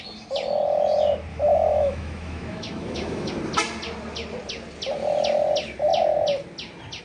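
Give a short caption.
Dove cooing.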